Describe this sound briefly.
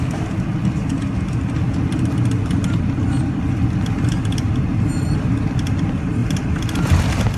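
Cabin noise of a Boeing jet airliner on final approach and landing.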